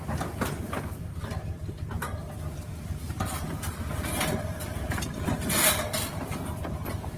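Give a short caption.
Close handling noise: cloth rustling and irregular light clicks and taps, over a steady low hum.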